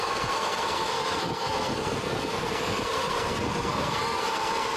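Rover 75's 2.5-litre KV6 V6 engine idling steadily, heard close up in the engine bay, with a steady whine running over it.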